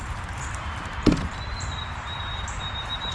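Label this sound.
squirrel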